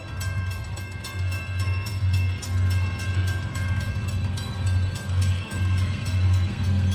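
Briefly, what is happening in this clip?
Air horn of an approaching freight train's lead diesel locomotive, an ex-CSX GE C40-8, sounding for a grade crossing.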